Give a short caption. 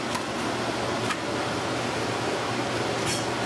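Steady low hum and fan noise of a commercial kitchen, with scattered short knocks and light clatter.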